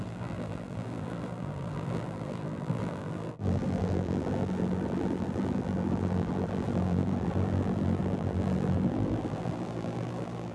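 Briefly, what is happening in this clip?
Outboard motor of a bass boat running at speed, with wind and water rushing past.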